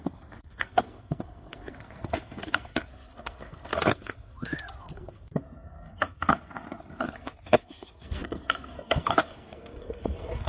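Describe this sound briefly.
Skateboard wheels rolling on concrete with many sharp clacks and knocks as boards and trucks strike the ground and concrete ledges during tricks.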